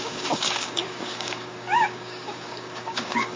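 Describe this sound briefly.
Jack Russell terrier puppies whimpering, with short high squeaks that come in scattered clusters and rustling bedding in between.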